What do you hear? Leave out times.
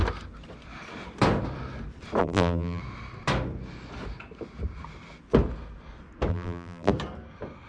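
Scrap metal being unloaded and thrown down piece by piece.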